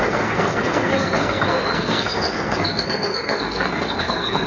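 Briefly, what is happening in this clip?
A small group applauding with steady hand claps.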